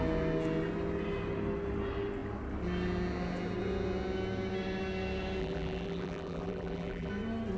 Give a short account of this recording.
A wonderful old guy busking in Prague.